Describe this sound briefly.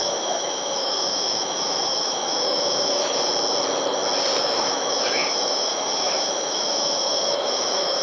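Night insects chirping.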